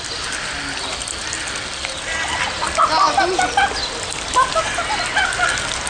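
White domestic geese honking, a run of short calls starting about two seconds in and coming in bunches after that.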